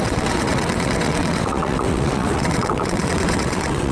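Still-camera shutters firing in three quick bursts of three or four clicks each, over steady outdoor background noise.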